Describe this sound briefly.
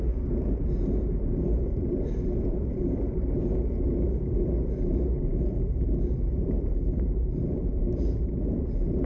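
Steady low rumble of wind buffeting the microphone of a camera on a moving bicycle, mixed with tyre and road noise.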